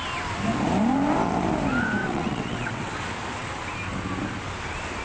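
Steady wash of sea surf. About half a second in, one long pitched call rises and falls, with fainter short higher calls scattered over it.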